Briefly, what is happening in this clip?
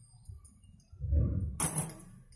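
Metal clutch plates of a Bajaj Discover 100 knocking and clinking as they are pulled off the clutch hub by hand.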